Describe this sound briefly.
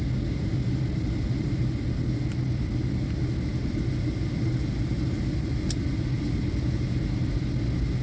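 Steady low rumble of an airliner's jet engines and airflow, heard inside the passenger cabin in flight.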